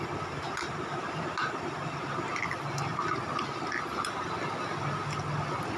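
Close-up mouth sounds of a person chewing a white crunchy lump, with two sharp crunchy clicks about one and nearly one and a half seconds in, the second the loudest, then lighter scattered clicks as the chewing goes on.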